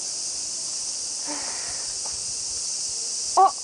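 Steady high-pitched chorus of summer cicadas shrilling without a break. Near the end a woman gives one short exclamation, 'ah!'.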